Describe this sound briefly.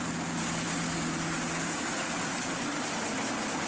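Zoomlion EH100 tracked rice combine harvester running under load as it cuts and threshes rice: its diesel engine and threshing machinery give a loud, steady, dense running sound.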